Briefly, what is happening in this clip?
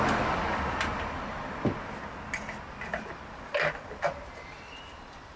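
Handling sounds from the plastic housing of an Alpina ACS 46 chainsaw worked by gloved hands.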